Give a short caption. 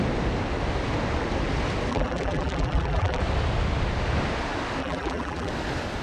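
Sea surf surging and breaking over a rocky shore, a dense steady wash of water noise, with wind buffeting the microphone.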